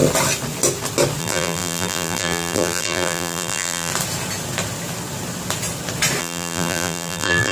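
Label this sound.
frying onions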